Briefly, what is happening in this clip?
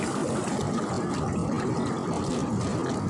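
Estuary water lapping and trickling, a steady wash of sound.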